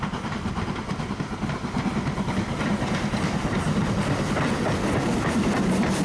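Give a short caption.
Stanier 8F 2-8-0 steam locomotive working a passenger train towards the listener, its steam and exhaust growing steadily louder.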